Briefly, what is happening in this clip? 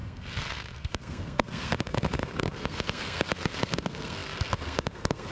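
Aerial fireworks display: shells bursting overhead in a rapid, irregular run of sharp bangs, many in quick succession.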